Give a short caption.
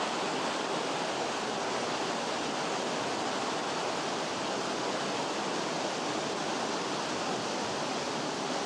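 The Vydra, a rocky mountain river, rushing steadily over boulders and rapids.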